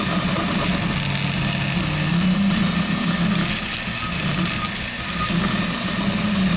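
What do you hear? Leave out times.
RepRap Prusa Mendel 3D printer running a fast print at 120 mm/s: its stepper motors buzz and whine steadily as the print head and bed move, the pitch shifting up and down as the moves change speed and direction.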